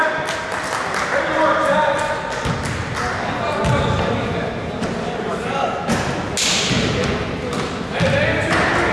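Spectators talking in a gym, with a basketball bouncing on a hardwood court and scattered thuds and knocks from play.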